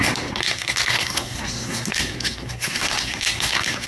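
Clear plastic pen sleeve crinkling as it is handled and opened by hand to slide the pen out: a string of small, irregular, faint crackles.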